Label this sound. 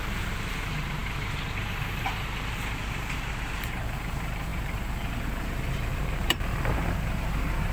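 truck engine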